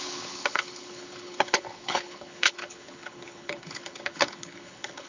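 Sharp, irregular metal clicks and taps as screws are set and turned in with a hand driver on the aluminium cover of a Tecumseh Peerless transaxle case, over a steady faint hum.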